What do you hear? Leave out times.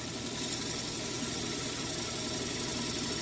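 A gouge cutting into a spinning ambrosia maple bowl blank on a wood lathe: a continuous rough shearing of wood over the lathe motor's steady hum.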